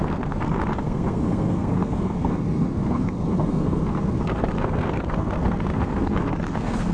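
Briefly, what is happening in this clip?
Motorcycle running steadily at road speed, heard from the rider's seat with wind noise on the microphone.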